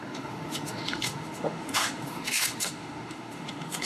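Small foil sachet of silicone grease being torn open by hand: a few scattered crinkles and tearing crackles, the loudest a little over halfway through.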